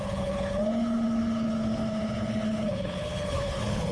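FPV racing quadcopter's brushless motors whining over a rush of wind, the pitch stepping up and down a little as the throttle changes.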